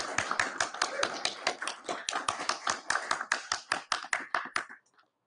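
A small group of people clapping, with the individual claps distinct, thinning out and stopping about four and a half seconds in.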